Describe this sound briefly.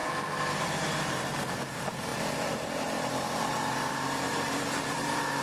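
Sport motorcycle engine heard from on board, its pitch rising and falling as the throttle is worked through a run of bends, over a steady rush of wind noise.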